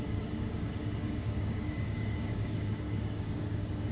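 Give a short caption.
A 480 hp Case IH 8250 Axial-Flow combine running steadily under load while harvesting wheat and unloading grain on the go, heard from inside the cab. A constant low hum with a steady whine above it.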